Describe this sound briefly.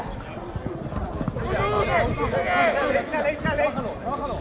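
Players and spectators shouting during a football match, in bursts of calls, with a few sharp knocks from the ball being kicked.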